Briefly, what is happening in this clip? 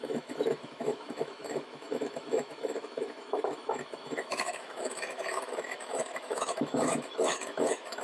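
Kenwood electric hand mixer whisking egg whites to meringue in a glass bowl.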